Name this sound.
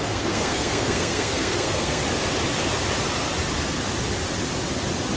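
river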